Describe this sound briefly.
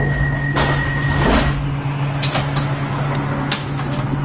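Tram interior with a steady low electrical hum from the tram's onboard equipment.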